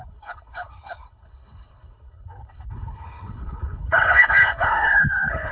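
A rooster crows once, the loudest sound, starting about four seconds in and lasting about a second and a half with a falling end. Before it come a few short high calls from the chickens.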